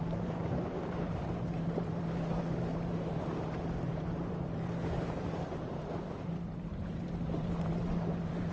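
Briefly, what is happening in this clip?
Rigid inflatable boats with twin Mercury outboard engines running at speed through choppy water: a steady engine drone under the rushing of the wash, with wind on the microphone.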